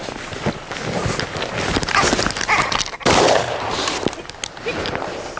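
Footsteps rustling through grass and brush, then a single loud shotgun report a little past halfway. It is the report of two hunters firing at a flushed ptarmigan at the same instant, so the two shots sound as one.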